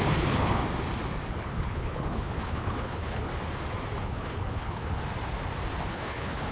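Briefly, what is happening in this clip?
Ocean waves breaking and washing in over a steady low surf rumble.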